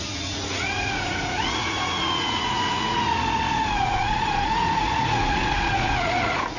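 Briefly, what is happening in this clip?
Electric drill boring holes into a wooden door for a lock, its motor whining with a pitch that sags and wavers as the bit cuts.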